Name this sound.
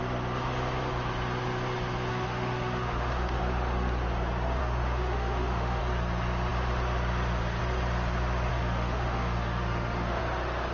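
motorcycle engine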